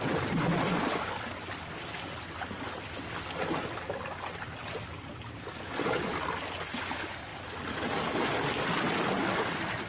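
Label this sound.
water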